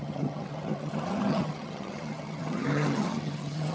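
Motorboat engine droning and revving up and down twice as the boat sweeps past throwing spray. A sharp loud thump comes right at the start.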